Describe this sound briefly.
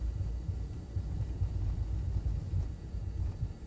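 Jet airliner on its takeoff roll, heard inside the cockpit: a loud, uneven low rumble from the engines at takeoff thrust and the wheels running along the runway, with a few faint knocks.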